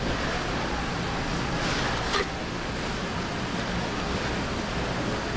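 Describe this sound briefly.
Steady, loud background hiss and rumble of a fish-market stall.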